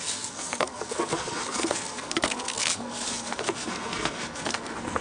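Rubbery Plasti Dip coating being peeled and torn off a vehicle's painted bumper and fender, a dense crackling rip. It is heaviest for the first three seconds and thins out after.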